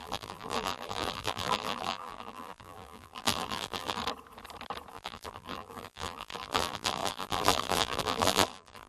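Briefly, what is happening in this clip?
Bicycle rolling fast downhill over a rough, stony dirt trail: tyres crunching and scraping on gravel, with irregular knocks and rattles as the bike is jolted over rocks.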